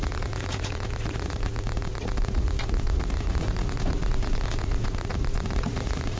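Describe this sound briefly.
Handling noise at a workbench.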